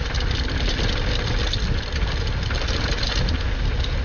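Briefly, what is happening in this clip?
Wind buffeting the camera microphone as a mountain bike descends fast, with tyres rolling over a dry, rutted dirt trail; a loud, steady rumble with the bike's small rattles over bumps.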